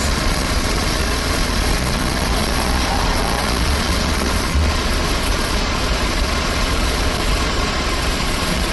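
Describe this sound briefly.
Vehicle engine idling steadily.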